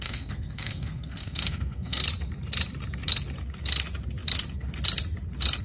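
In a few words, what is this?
ratchet wrench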